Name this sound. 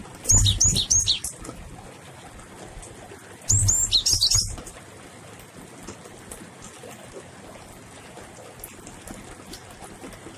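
tit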